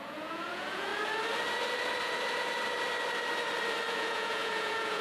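Supermicro 2026T-6RFT+ server's cooling fans spinning up at power-on: a rising multi-toned whine that climbs for about two seconds and then levels off into a loud, steady whine over a rush of air.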